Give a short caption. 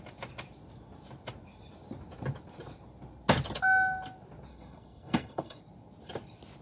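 Plastic shift-lever trim and the automatic gear lever of a Chevrolet being handled and pressed into place: scattered light clicks and knocks.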